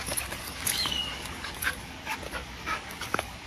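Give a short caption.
Dogs play-wrestling: panting.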